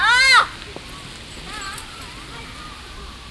cologne, römerpark, playground
soundmap nrw: social ambiences/ listen to the people in & outdoor topographic field recordings
4 August 2009, ~16:00